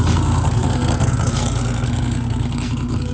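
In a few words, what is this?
truck engine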